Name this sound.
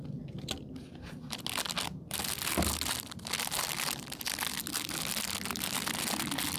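plastic packaging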